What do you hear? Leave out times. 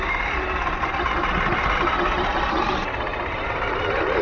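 Electric motor and gear drive of an Axial SCX10 III RC crawler whining as it crawls through sand, over a steady low rumble. The sound changes abruptly a few times.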